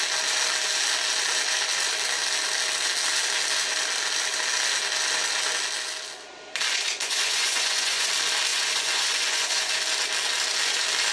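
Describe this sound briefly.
Flux-core wire-feed welding arc crackling and hissing steadily while laying a bead.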